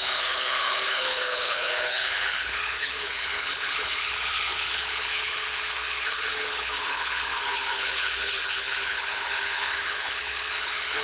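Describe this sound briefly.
Angle grinder cutting through a black plastic valve box: a steady motor whine whose pitch dips and recovers each time the disc bites into the plastic.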